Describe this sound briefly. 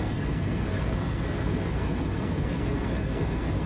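Airbus EC130 tour helicopter in cruise, heard from inside the cabin: a steady, deep rotor and engine rumble with a faint high turbine whine over it.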